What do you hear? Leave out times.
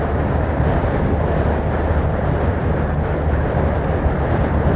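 Daihatsu Feroza 4x4's four-cylinder engine droning at a steady cruising speed, with tyre noise on a gravel road.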